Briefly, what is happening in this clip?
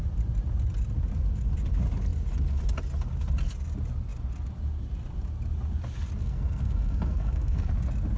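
Four-wheel-drive vehicle driving along a rough dirt track, heard from inside the cabin: a steady low rumble with a few knocks from the bumps.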